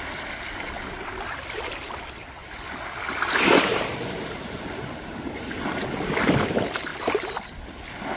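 Small waves washing on the beach and wind on the microphone, a steady hiss that surges louder about three and a half seconds in and twice more a few seconds later.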